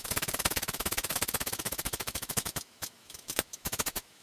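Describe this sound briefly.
Hand ratchet wrench clicking rapidly, running down the bolts that hold a lawn tractor's seat pan on: one long run of clicks.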